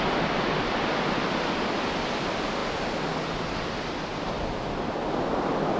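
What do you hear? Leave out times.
Ocean surf breaking on a sandy beach.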